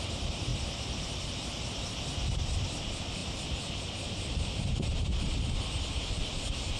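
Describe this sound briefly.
A steady, high chorus of insects.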